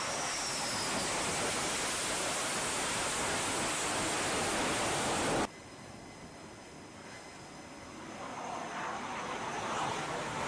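F/A-18 jet engines roaring on approach to the carrier deck, with a high turbine whine at first; the roar cuts off abruptly about five and a half seconds in. Quieter steady noise follows and slowly builds, then a brief loud low rumble comes near the end.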